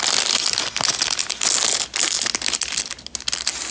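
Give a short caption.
Small clear plastic bag crinkling as it is handled and emptied.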